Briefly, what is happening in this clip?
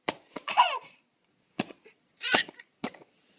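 A toddler laughing in repeated bursts of giggles.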